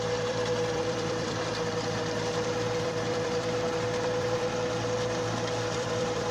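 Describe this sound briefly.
Compact tractor engine running steadily under load, driving a 4.5 ft mini multi-speed rotavator with 24 blades that churns through the soil. It is one constant drone with a steady whine in it, with no change in speed.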